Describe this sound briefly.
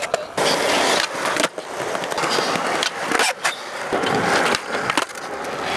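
Skateboards on concrete flatground: wheels rolling, with sharp cracks of tails popping and boards landing through a run of flip tricks.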